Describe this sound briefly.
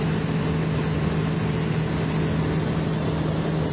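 Single-engine light aircraft's piston engine and propeller droning steadily as heard inside the cockpit in flight.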